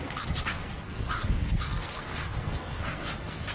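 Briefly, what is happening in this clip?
Wind buffeting the microphone over the wash of surf, with scattered soft knocks and scrapes from walking and handling gear on wet sand.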